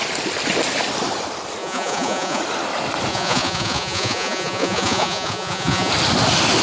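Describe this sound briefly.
Small waves breaking and washing over a pebble beach, the surf swelling and falling back, with wind buffeting the microphone.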